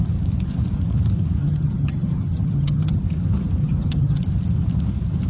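Campfire burning shoes and a shoe rack: scattered crackles and small pops over a steady low rumble.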